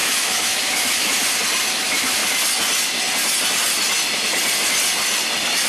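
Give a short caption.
Container wagons of a JR Freight train hauled by an EF200 electric locomotive rolling past at speed.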